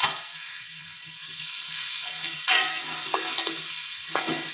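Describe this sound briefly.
Sliced onions sizzling in hot oil in a metal pot as they are browned, stirred with a wooden spoon.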